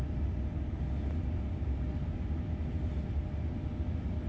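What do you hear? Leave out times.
Steady, loud rumble of an Airbus A350-900's Rolls-Royce Trent XWB engines and rushing air, heard inside the cabin during the takeoff and initial climb.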